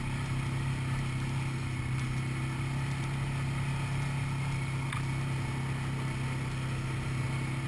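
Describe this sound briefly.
ATV engine running steadily under way on a dirt trail.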